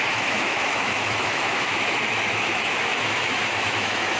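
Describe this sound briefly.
Small waterfall splashing down over boulders into a rocky pool.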